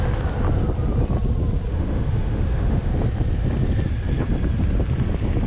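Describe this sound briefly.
A line of Honda Gold Wing motorcycles and trikes riding past one after another, a steady engine rumble with several falling tones as bikes go by. Wind buffets the microphone.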